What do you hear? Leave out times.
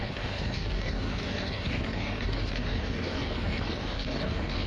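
Old tractor engine running steadily, an even rumble with no change in speed.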